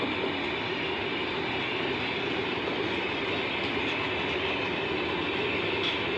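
Passenger coaches of an Indian Railways train rolling past close by: a steady rumble and rattle of wheels on the rails.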